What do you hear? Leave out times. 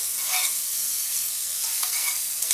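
Sliced onions frying in oil and masala in a stainless steel pot, with a steady sizzle.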